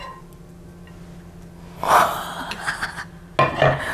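A woman's breathy gasp about halfway through, then two sharp knocks near the end as the nonstick crepe pan is set back down on its electric base.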